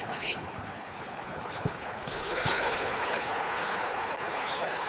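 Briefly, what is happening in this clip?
Football kicked in an empty stadium.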